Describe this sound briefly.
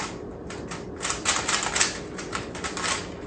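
A 3x3 speedcube being turned rapidly during a timed solve.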